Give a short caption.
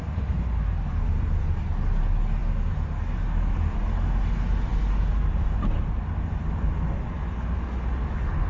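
Car driving on a wet city road.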